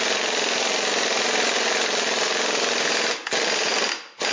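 Impact wrench hammering on the centre bolt, drawing the crankshaft hub of a Studebaker 289 V8 onto the crank. It runs in one long burst, then gives two short bursts near the end.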